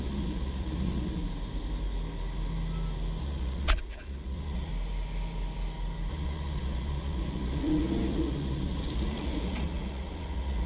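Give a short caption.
Lamborghini Huracán's V10 engine idling, heard from inside the cabin as a loud, steady drone, with a few brief rises and falls in pitch.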